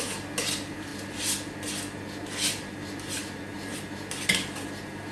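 A spatula scraping down the inside of the ThermoCook's stainless steel mixing bowl: a series of faint, short scrapes at irregular intervals, over a steady low hum.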